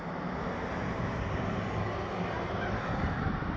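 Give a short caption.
Steady rushing wind noise on the microphone of the onboard camera of a Slingshot reverse-bungee ride capsule as it hangs and sways in the air.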